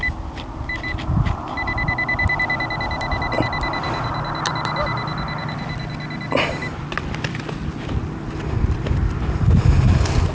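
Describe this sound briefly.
Metal-detecting pinpointer beeping with a high, rapid pulsed tone as it is held over a target in a dig hole: first in short stutters.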